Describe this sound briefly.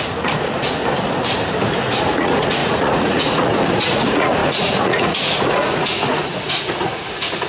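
GWR Collett 0-6-0 goods engine No. 3205 passing close by, steam hissing with a steady rhythm of sharp clicks.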